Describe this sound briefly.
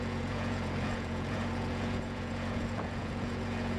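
Compact tractor engine running steadily under way, with road and wind noise.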